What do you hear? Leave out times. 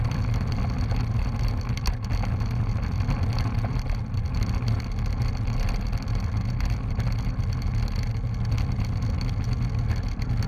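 Steady wind rush and road rumble on a bicycle-mounted camera's microphone while riding on pavement, a deep unbroken rumble with a few sharp clicks and rattles.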